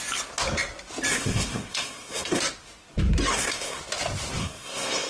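Irregular knocks, clicks and rustling, with a few low thumps, about 1.5 s in and again near the middle.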